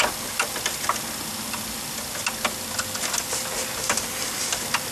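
Irregular light clicks and ticks, about eight of them, as a 7 mm mounting bolt is fitted and turned in at the side of the car stereo.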